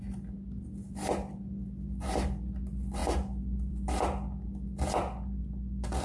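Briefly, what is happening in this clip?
Kitchen knife dicing a scored onion on a cutting board.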